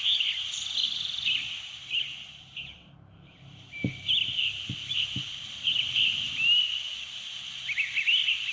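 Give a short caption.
A nature-ambience background track of birds chirping over a dense chirping bed.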